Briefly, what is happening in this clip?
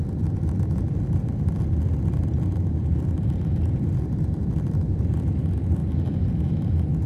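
Boeing 747 heard from inside the cabin: a steady, loud low rumble of its engines and rolling wheels as the jet moves along the runway.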